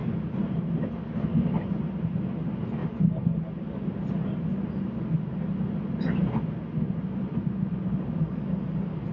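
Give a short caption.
Passenger train running, heard from inside the carriage: a steady low rumble with scattered light clicks and knocks, and people's voices in the background.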